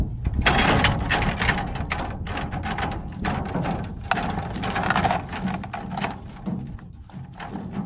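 A fishing net being hauled over the side of a wooden boat: dense, irregular splashing, rustling and knocks, with fish flapping against the hull.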